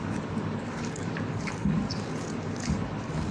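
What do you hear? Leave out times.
A hand kneading soft, wet bread dough of flour, milk and oil in a glass bowl, with a few sharper clicks along the way.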